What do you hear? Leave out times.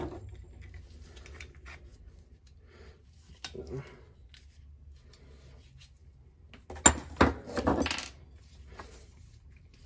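Hand tools on metal as the kickstart lever is taken off a KTM SX 85 two-stroke engine: runs of light metallic clicks, typical of a socket ratchet undoing the lever's bolt.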